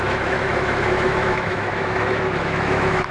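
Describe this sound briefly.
A motor vehicle engine running steadily with a low hum under dense outdoor street noise.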